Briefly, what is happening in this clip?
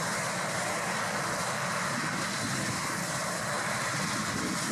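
CLAAS Lexion 570+ combine harvester running steadily while cutting wheat, its engine and threshing machinery giving an even mechanical noise.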